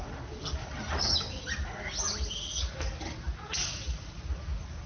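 Several short, high-pitched chirping calls from an animal, gliding in pitch, followed by a single sharp click about three and a half seconds in.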